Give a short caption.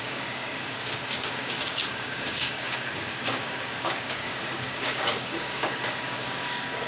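Heat gun blowing steadily while chunks of old sound deadening material are cracked, pried and pulled off a car's sheet-metal floor pan, giving irregular clicks, crackles and scrapes.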